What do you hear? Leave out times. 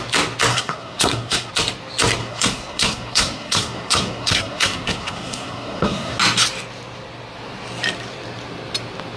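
Chef's knife chopping scallions on a cutting board.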